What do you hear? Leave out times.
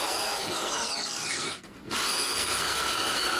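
Angle grinder with an abrasive polishing wheel, running with a high whine whose pitch dips again and again as the steel pliers are pressed to the wheel.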